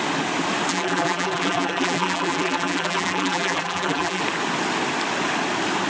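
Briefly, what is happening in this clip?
Fast stream water rushing steadily over rocks.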